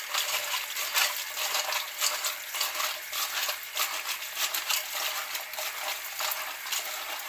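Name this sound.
water tap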